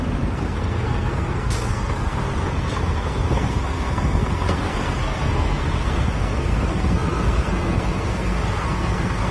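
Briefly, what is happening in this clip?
Heavy diesel earthmoving machinery running steadily under load, its low engine noise continuous throughout.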